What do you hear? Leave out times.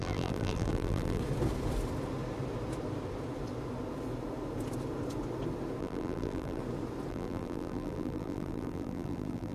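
Road and engine noise heard inside a moving car.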